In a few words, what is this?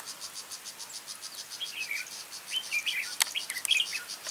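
bulbul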